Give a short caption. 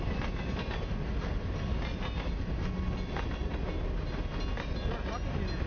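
Freight train of covered hopper cars rolling past at speed: a steady loud rumble of steel wheels on rail, with scattered clicks and clacks from the wheels.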